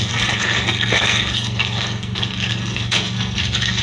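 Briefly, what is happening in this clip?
Aluminium foil crinkling and crackling as it is peeled back from a ball of rested dough.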